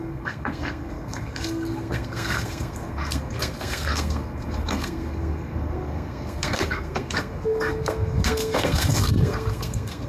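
White domestic ducks bathing in a small plastic tub: water splashing, sloshing and dripping in irregular bursts as they dunk and flap, with the biggest splash near the end.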